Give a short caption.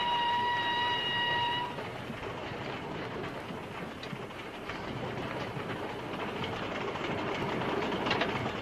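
Steam train running: a loud hissing rumble that drops suddenly to a quieter rattle of wheels clicking over rail joints.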